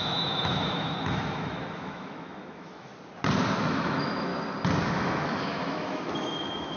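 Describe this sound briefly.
Indoor volleyball in an echoing gym.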